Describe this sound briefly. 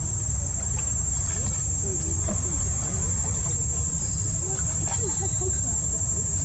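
Insects droning steadily on one high pitch, over a low rumble.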